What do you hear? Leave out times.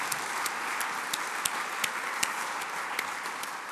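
Audience applauding steadily.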